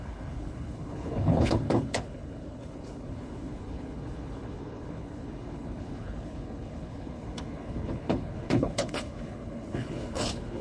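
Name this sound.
truck door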